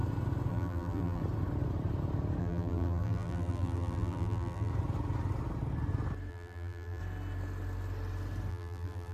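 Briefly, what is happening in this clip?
Motorcycles running along a dirt track.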